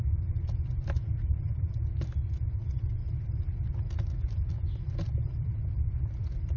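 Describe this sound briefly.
American kestrel nestlings calling in quick runs of short, high, repeated notes.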